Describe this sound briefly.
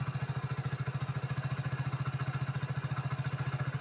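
Hero Splendor BS6 motorcycle's single-cylinder engine idling steadily with the bike on its centre stand, turning the rear wheel through the drive chain.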